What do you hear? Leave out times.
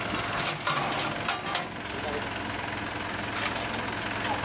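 A truck engine idling steadily, a constant low hum, under people's voices, with a few sharp knocks.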